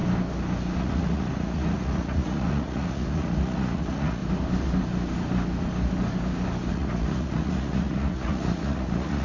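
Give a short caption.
A steady, unchanging low hum.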